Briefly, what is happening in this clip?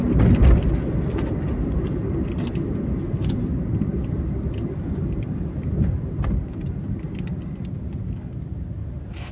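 Road and engine noise inside a moving car's cabin: a steady low rumble, broken by a few sharp knocks.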